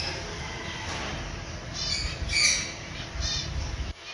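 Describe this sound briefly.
Small birds chirping.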